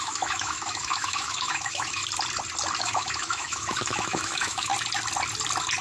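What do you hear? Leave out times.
Water pouring from a pipe into a small fish pond: a steady stream splashing onto the water surface, with small splashes and drips.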